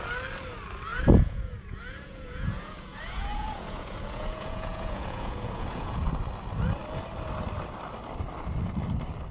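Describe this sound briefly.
Brushless electric motor and propeller of an E-flite P-51 Mustang 1.2m RC plane taxiing. It starts as a steady whine.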